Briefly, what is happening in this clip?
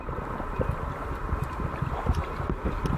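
Water sloshing and bubbling around a submerged camera.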